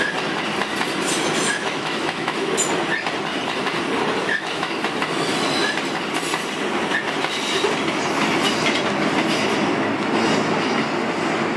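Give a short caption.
A New York City Subway train of R62A cars running past on the rails, with steady rumble and rapid clicking of wheels over rail joints.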